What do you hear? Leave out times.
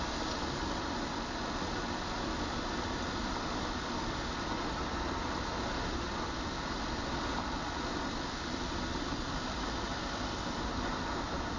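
Steady road and engine noise of a car driving through a road tunnel, heard from inside the car.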